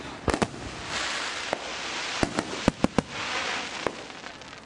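Aerial fireworks shells bursting: about seven sharp bangs, several in quick succession, with crackling, hissing stars between them.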